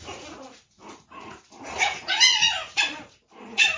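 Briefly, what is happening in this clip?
Chihuahua puppy barking.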